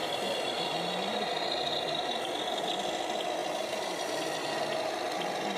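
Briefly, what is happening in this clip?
Simulated diesel engine sound from a radio-controlled model truck's sound unit, a low rattling, knocking engine note whose pitch rises and falls as the truck is driven.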